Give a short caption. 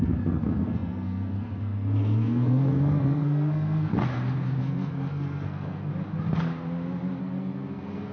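Aston Martin Vantage GT3 race cars' Mercedes-AMG-derived 4.0-litre twin-turbocharged V8s accelerating hard and passing by, several times over. The engine note climbs through each gear and drops back at each upshift.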